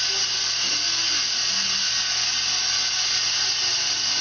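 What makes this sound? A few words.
motor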